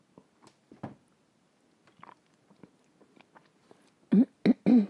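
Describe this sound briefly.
Close-up mouth sounds of eating and drinking milk from a glass: soft swallows, chewing and small lip clicks.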